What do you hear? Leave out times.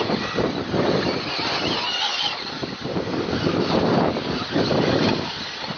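Radio-controlled 4WD off-road racing cars running laps, their electric motors whining up and down in pitch as they speed up and slow down.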